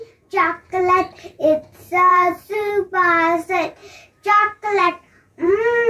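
A young girl singing a rhyme unaccompanied, in short syllables held on steady notes with brief pauses between them, then a long note that slides down in pitch near the end.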